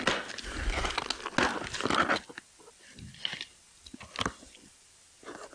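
Utility knife blade slicing through a corrugated cardboard box and its packing tape: a crunching, crackling scrape with sharp clicks over the first two seconds or so, then only a few faint scattered clicks and rustles.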